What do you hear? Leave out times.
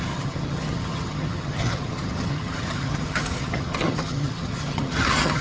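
Paper towels rustling and rubbing as a whole scorpionfish is patted dry on a stainless steel tray.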